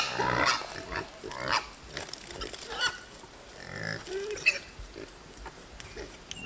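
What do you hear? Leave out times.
Pigs squealing at feeding time.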